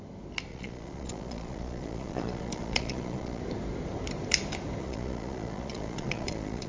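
Number wheels of a small brass three-wheel Master Lock combination padlock being rolled by thumb, giving irregular small sharp clicks, sometimes a couple a second, over faint room noise. Each wheel is turned through its numbers under shackle tension, feeling for give to find the combination.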